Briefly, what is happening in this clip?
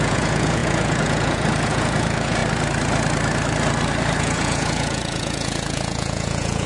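Mahindra 295 tractor's diesel engine running steadily under full load, driving a five-fan paddy thresher whose drum and fans add a dense, steady rushing noise over the engine note.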